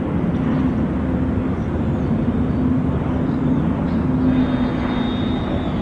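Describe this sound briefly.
A train running in the distance across a rail yard.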